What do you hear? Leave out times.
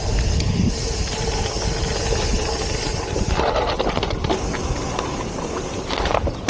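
Gravel bike rolling over a dirt forest trail: tyre noise with the bike rattling and clicking over bumps, and wind rumbling on the microphone.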